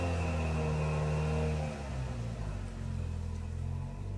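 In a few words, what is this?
car engine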